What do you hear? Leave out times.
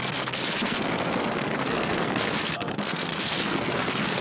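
Bass boat with a Mercury outboard running fast on plane, wind buffeting the phone's microphone.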